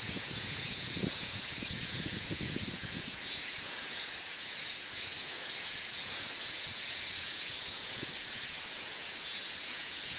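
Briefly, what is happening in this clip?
A steady, high-pitched chorus of insects chirring, with a pulsing rhythm that rises and falls.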